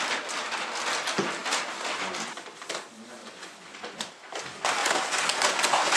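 Paper rustling and crinkling as hands unroll, cut and crimp sheets of craft paper, with scissors snipping through paper. The rustle eases off in the middle and grows loud again near the end.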